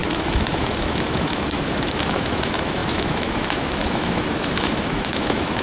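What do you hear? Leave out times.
A Swedish fire candle (a log split into sections and burning from the top) and kindling at its base crackling, with sharp pops scattered irregularly over a steady hiss.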